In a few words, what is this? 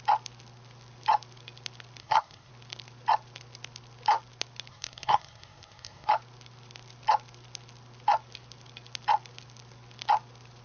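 clock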